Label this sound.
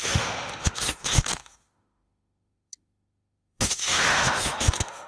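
rifle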